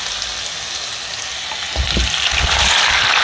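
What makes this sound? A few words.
frying food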